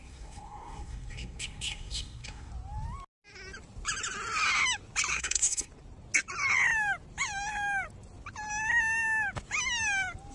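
Baby macaque crying: a harsh screech about three and a half seconds in, then a run of about four loud, high-pitched cries, each falling in pitch at its end.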